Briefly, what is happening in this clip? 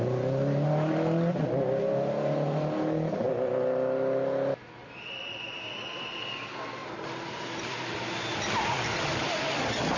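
Rally cars at full throttle on a wet tarmac stage, first a Subaru Impreza with its turbocharged flat-four: engines rising in pitch through one gear after another with brief drops at each shift, over tyre noise.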